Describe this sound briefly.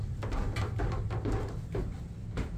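Footsteps and knocks as a person climbs wooden stairs.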